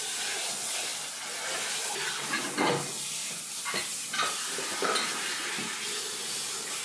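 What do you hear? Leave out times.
Water running steadily from a tap.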